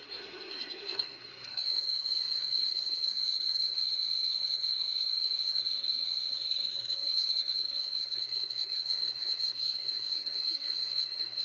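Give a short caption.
Small benchtop metal lathe running, facing off an aluminium workpiece: a steady high-pitched whistle from the cut over the motor's hum.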